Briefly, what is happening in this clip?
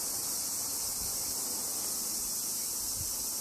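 Steady, high-pitched chorus of cicadas in woodland.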